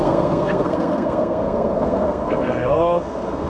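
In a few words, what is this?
noise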